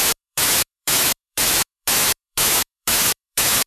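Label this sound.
static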